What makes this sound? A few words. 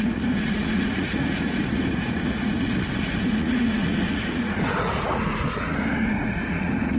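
torch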